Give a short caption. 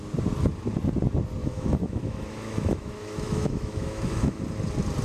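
Lawn mower engine running on E85, with about a third of its carburetor air holes taped over.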